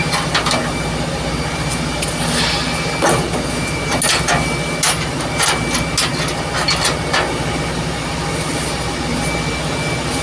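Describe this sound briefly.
Steady drone of a running heavy-machinery engine.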